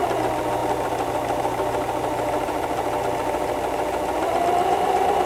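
White 1735 electric sewing machine running steadily, stitching the right side of a buttonhole in a narrow zigzag, getting slightly louder about four and a half seconds in.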